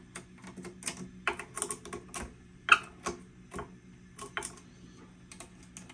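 A chopstick-style probe tapping and poking components and wiring inside a powered tube guitar amp chassis: a run of irregular sharp clicks, the loudest about three seconds in, over a low steady hum. This is a tap test to agitate suspect solder joints and provoke an intermittent fault or microphonics.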